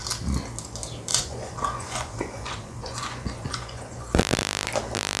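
Beef jerky being chewed with soft, faint crunching clicks, then a phone timer alarm sounds two loud tonal bursts about half a second each, a little over four seconds in.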